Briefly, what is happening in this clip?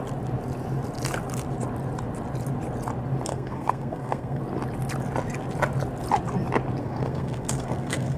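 Close-miked mouth sounds of biting and chewing tender boiled chicken eaten by hand: irregular small wet clicks and smacks, over a faint steady low hum.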